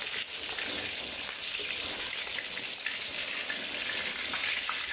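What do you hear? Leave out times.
Whole small fish shallow-frying in hot oil in a metal wok.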